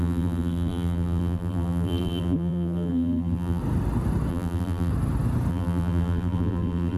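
Scooter engine and wind rumble while riding slowly through dense street traffic. There is a short high beep about one and a half seconds in, then a brief rising-then-falling call about two and a half seconds in.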